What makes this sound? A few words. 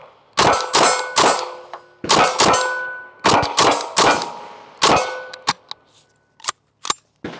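pistol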